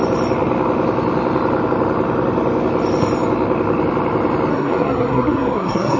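Small outboard motor idling with a steady drone.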